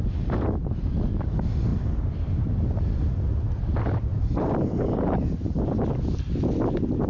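Wind blowing on the microphone in a steady low rumble, with a run of louder, irregular rushing bursts from about four seconds in.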